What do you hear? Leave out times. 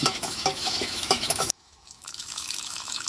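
A metal spoon stirring sugar into pomegranate juice in a stainless steel pot, scraping and clinking against the metal.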